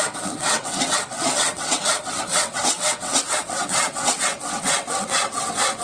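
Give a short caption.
Hand saw cutting through a wooden board: a few slow starting strokes.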